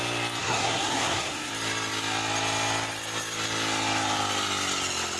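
Engine of a backpack brush cutter fitted with a wheat-reaper blade attachment, running steadily at high speed while cutting standing wheat, with its pitch dipping slightly near the end.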